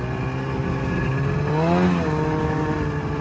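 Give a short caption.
Snowmobile engine running under way, heard from the rider's seat, its pitch mostly steady.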